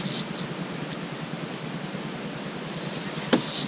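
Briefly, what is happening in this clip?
Fishing reel being cranked while fighting a catfish.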